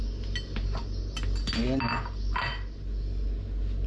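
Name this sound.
knife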